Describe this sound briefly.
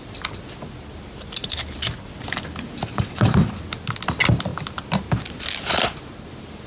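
Small clicks, taps and rustling from a smartphone and its parts being handled with small tools, coming in irregular clusters with quieter gaps between.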